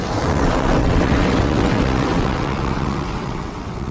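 An ocean wave washing in: surf noise that swells for about a second, then slowly fades.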